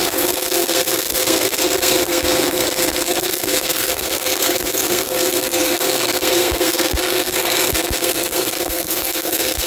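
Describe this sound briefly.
Shielded metal arc (stick) welding arc, run on DC electrode-positive, crackling and sizzling steadily with many small pops as a vertical-up bead is laid on a steel test plate. A steady hum sits underneath.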